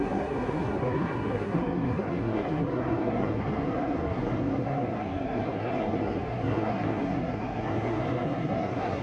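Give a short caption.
Interior running sound of a Keio 5000 series commuter train: steady rolling noise of the wheels on the rails between stations.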